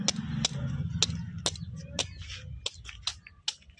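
Freshwater snail shells being crushed with the end of a bottle on a brick floor: a string of sharp cracks, two or three a second, coming faster near the end.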